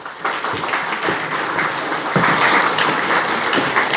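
Audience applauding, the clapping building up over the first half second and a little louder about halfway through.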